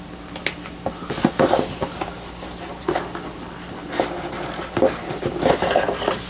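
Small cardboard board-game box handled on a wooden tabletop: faint, scattered taps, scrapes and rustles of cardboard at irregular moments, one a little louder about four and a half seconds in.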